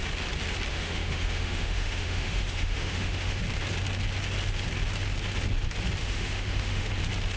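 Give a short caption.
Heavy rain pelting the windshield and roof of a moving car, a dense steady patter heard from inside the cabin, over a constant low rumble of the car on the road.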